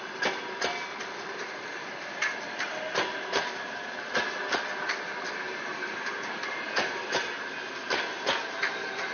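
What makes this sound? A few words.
train wheels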